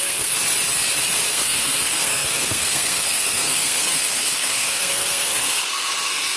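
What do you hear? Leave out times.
Angle grinder running with a paint-stripping disc pressed against metal pipes, grinding off the old paint with a steady high whine over the rasping.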